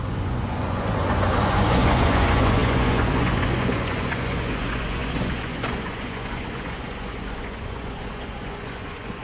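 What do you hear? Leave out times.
A car passing by.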